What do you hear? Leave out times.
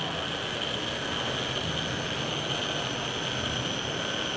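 Steady mechanical running noise of a radio-controlled PistenBully snow-groomer model driving and pushing through artificial snow, mixed with the steady din of a busy exhibition hall.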